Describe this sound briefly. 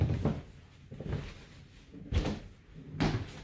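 Footsteps going down a carpeted staircase and onto the hallway floor.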